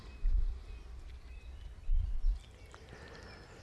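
Wind buffeting the microphone in two low gusts, with faint birdsong in the background; the sound drops out to silence a little past halfway.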